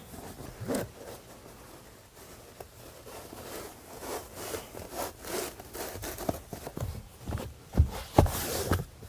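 Fabric seat covers rustling and scraping as they are handled on a rear bench seat. Near the end come a few sharper knocks as a headrest is pushed back down into the seat back.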